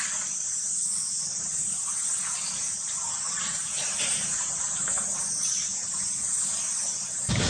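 Steady high-pitched insect chorus, crickets or similar, with faint scattered small sounds. A brief louder noise comes near the end.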